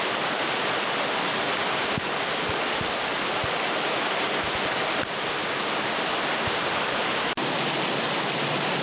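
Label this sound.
stream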